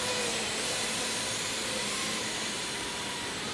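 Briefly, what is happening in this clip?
A Realacc KT100 micro FPV quadcopter's DYS 1104 4000kv brushless motors with Gemfan 3025 props whining as it flies past.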